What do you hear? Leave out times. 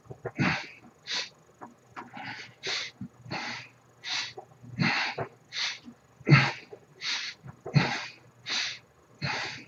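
A man breathing hard and fast while doing dips on a dip station.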